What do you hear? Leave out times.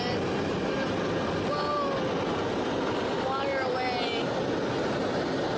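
Automatic car wash blow dryers running, a loud, steady rush of air heard from inside the car.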